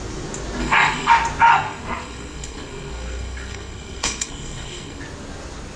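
A dog barking three times in quick succession, followed a couple of seconds later by a single sharp click.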